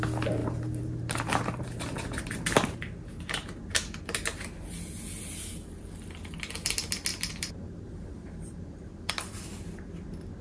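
Paper bag rustling and crinkling in quick clicks as flour is poured into a glass mixing bowl, then a soft hiss of powder about four and a half seconds in and a quick run of crinkles as a small packet is shaken out over the bowl.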